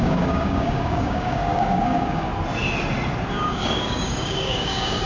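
Toei 5300-series subway train rolling slowly along the platform: steady running noise with thin whining tones from its drive gear, and a short squeal about halfway through.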